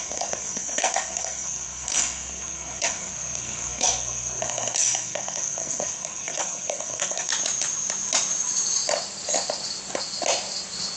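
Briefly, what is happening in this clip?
A clear plastic food container and its lid being pressed and fumbled by hand.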